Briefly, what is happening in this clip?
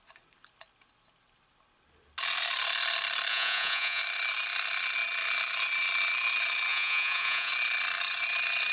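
1960s Creative Playthings wind-up alarm clock: a few light clicks as the alarm-set knob is turned.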